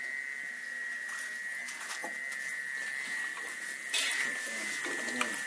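Steady hiss with a constant high whine; about four seconds in, hot oil in a wok starts sizzling loudly as cookies deep-fry, with a few light metal clinks of a spider strainer and spatula against the wok.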